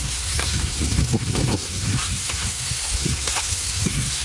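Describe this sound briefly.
Sliced chillies and garlic sizzling in hot oil in a cast-iron pan over a wood fire.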